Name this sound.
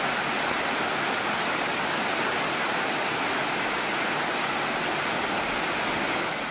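waterfall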